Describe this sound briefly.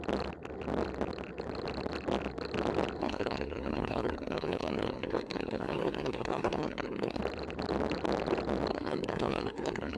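Mountain bike ridden along a snow-covered trail: a continuous rumbling rattle of the bike and tyres over the snowy ground, with frequent small knocks and clatters.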